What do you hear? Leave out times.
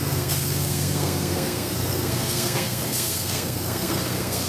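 Steady din of plastic-jug factory machinery: a constant mechanical hum under a continuous hiss of air, with a few short, sharper hisses over the top.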